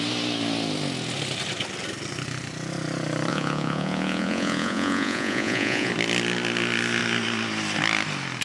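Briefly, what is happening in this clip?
Kawasaki KFX400 ATV's single-cylinder four-stroke engine under hard riding, revving up and dropping back again and again as the rider goes on and off the throttle. The pitch climbs through each run and falls away between them.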